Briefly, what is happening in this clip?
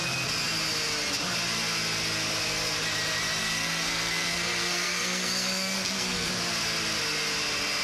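Porsche 911 GT3 Cup race car's flat-six engine, heard from inside the cockpit at racing speed. The engine note climbs and falls again and again as it pulls through the gears, shifts and brakes for corners.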